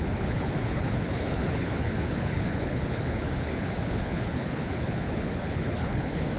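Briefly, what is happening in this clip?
Ocean surf washing steadily against a rocky coast, mixed with wind.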